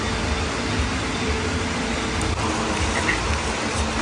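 Steady low rumble of indoor room noise, like air conditioning, with one faint click a little past halfway.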